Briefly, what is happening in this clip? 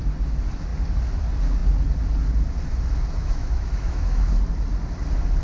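Peugeot 106 engine and tyres on a wet road, heard from inside the cabin.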